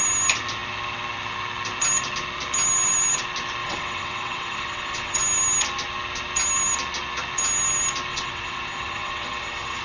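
A high-voltage lifter supply's transformer driver, running near 6.7 kHz, gives a high-pitched whine in six irregular short bursts, as if cutting in and out, over a faint steady electrical hum with a few light clicks.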